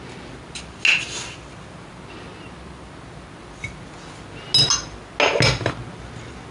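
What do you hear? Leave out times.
Metal spoon and ceramic sugar jar clinking as a heaped spoonful of granulated sugar is scooped and tipped into a glass mixing bowl. There are a few sharp clinks.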